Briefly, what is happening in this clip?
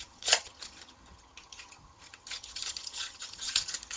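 Trading-card packs and their box wrapping being torn open by hand, the wrappers ripping and crinkling in short irregular bursts, with occasional sharp clicks between.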